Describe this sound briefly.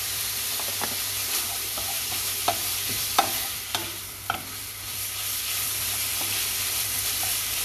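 Chicken breast sizzling in a non-stick frying pan over a gas flame, with a wooden spoon stirring it and knocking and scraping against the pan at irregular moments.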